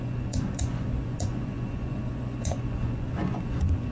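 Four short, sharp computer mouse clicks as chess moves are made on screen, coming irregularly over about two seconds. Under them is a faint, steady room hum.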